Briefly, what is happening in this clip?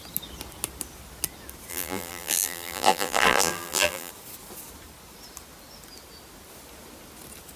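Sharp metallic clicks and ticks of copper wire and steel pliers handled while wire is bent around a pendant frame.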